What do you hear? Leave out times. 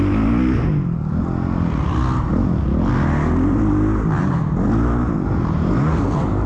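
Honda CRF450R's single-cylinder four-stroke engine revving up and down as the dirt bike is ridden around a motocross track, heard close up from the bike itself.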